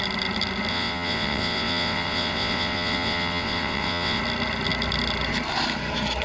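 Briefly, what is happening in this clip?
Motorbike engine running steadily while riding at cruising speed, with road and wind noise.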